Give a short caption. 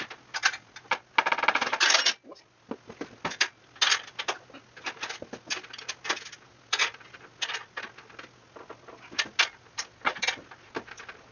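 Irregular metal clicks and clinks of bolts, nuts and a wrench against the steel legs and braces of a drum sander stand as it is assembled and the hardware tightened.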